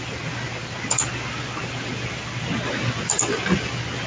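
Two faint double clicks of a computer mouse, about a second in and again a little past three seconds, against near silence.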